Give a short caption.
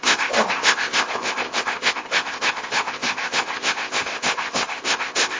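Boiled horseradish root being grated fast on a stainless steel box grater: a quick, even rasping of back-and-forth strokes.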